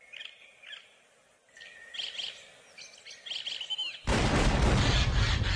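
Small songbirds chirping and trilling in short high phrases. About three-quarters of the way through, a sudden loud, harsh blast of noise cuts in and drowns them out.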